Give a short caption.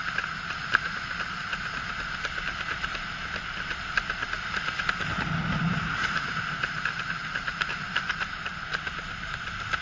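Wind noise on a skydiver's body-worn camera microphone during descent under an open canopy.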